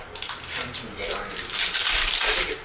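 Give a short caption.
Foil trading-card pack wrappers being torn open and crinkled.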